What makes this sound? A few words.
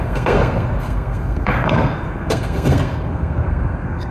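hand tools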